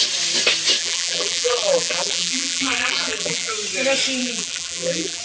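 Metal spatula stirring and scraping mashed taki fish with onion, garlic and green chilli as it fries in a stainless steel karahi, sizzling steadily, with a sharp clack of the spatula on the pan now and then. The water has cooked off and the dry fry is almost done.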